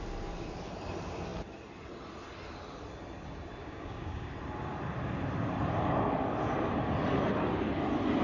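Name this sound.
jet aircraft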